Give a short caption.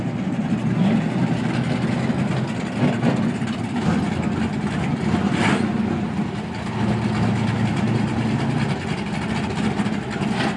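Drag-racing car doing a burnout.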